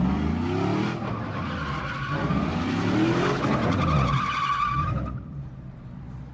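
Chevrolet Silverado pickup doing donuts: the engine revs up in rising sweeps while the rear tyres squeal and skid on the asphalt. The squeal dies away about five seconds in.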